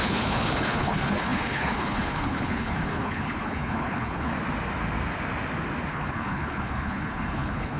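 Road traffic: a van passing close, loudest at the start and fading over a couple of seconds into a steady hum of passing cars.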